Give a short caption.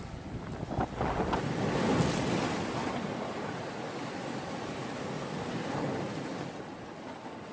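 Wind buffeting the microphone over small waves lapping on a lakeshore.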